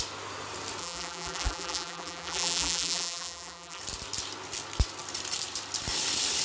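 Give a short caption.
Vacuum cleaner hose sucking up a pile of beads, confetti and grit off carpet, in repeated passes: crunching, rattling debris rushing up the hose over the steady running of the vacuum motor.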